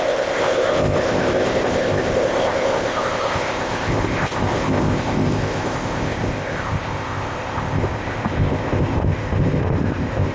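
A 1970 Chevelle's 350 small-block V8 idling steadily with the hood up. A few short thumps come near the end.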